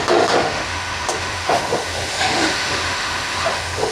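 A spatula stirring and tossing noodles in a hot kadhai, scraping and knocking against the metal several times in the first second or two, over a steady sizzle of frying.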